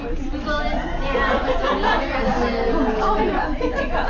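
Many people talking at once: the overlapping chatter of a roomful of people in pairs and small groups.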